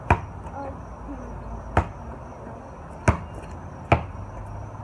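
A basketball bouncing four times, sharp slaps at uneven intervals, the last two closer together.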